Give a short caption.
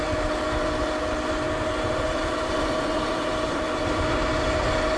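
Sur Ron X electric dirt bike riding along at speed, its motor and drive whining steadily under heavy wind rush on the microphone.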